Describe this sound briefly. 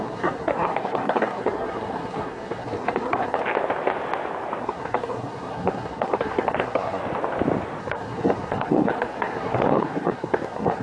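Fireworks going off: a dense, uneven run of sharp pops and crackles from shells and comets.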